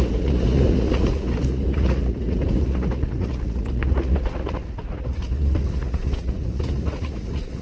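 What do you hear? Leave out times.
Downhill mountain bike ridden fast over dirt and rocks, heard from a helmet-mounted camera: heavy wind buffeting on the microphone, with the clatter and knocks of the bike and tyres over rough ground.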